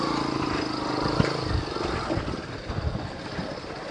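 Small motorcycle engine running at low, steady revs, its note clearest in the first couple of seconds, with a few knocks and clunks as the bike rides over a rough, dug-up dirt road.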